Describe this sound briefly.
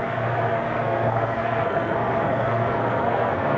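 LC-130 Hercules's four Allison T56 turboprop engines running steadily: a constant whine over a low drone that wavers in strength, with a wash of propeller and exhaust noise.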